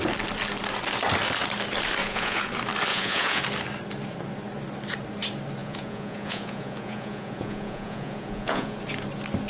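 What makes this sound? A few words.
tape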